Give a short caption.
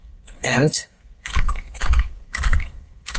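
Typing on a computer keyboard, keystrokes in bursts.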